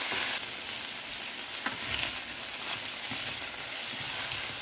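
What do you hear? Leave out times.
Blanched chicken wings sizzling in hot oil in a stainless steel pan, stirred with a wooden spatula that scrapes and clicks lightly against the pan.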